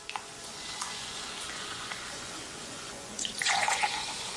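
A freshly opened can of cola fizzing, with a couple of small clicks from the can early on. From about three and a half seconds in, the cola is poured into a glass, splashing and fizzing.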